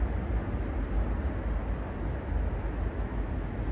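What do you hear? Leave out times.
Wind rumbling on the microphone.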